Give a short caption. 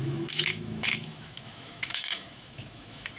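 A stainless-steel garlic press clicking, tapping and scraping against a glass mixing bowl as garlic cloves are crushed and the pulp knocked off onto the fish. There are many short sharp clicks.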